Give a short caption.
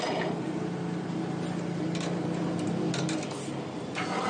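A few sharp metal knocks and clanks as an axle shaft is worked into a lathe's four-jaw chuck.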